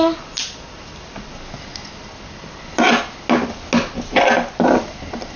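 Plastic LEGO bricks and plates being handled and pressed together, with a sharp click about half a second in and a cluster of clicks and rattles about three to five seconds in. A brief hummed note is heard right at the start.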